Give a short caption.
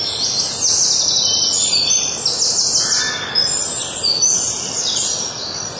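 House martins twittering at the nest: short, high chirping calls come and go.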